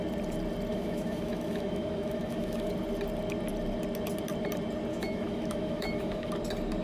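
Wire whisk stirring corn flour into water in a pan: the liquid swishes, with a few light clicks of the wires against the pan, the clearest about six seconds in. A steady hum runs underneath.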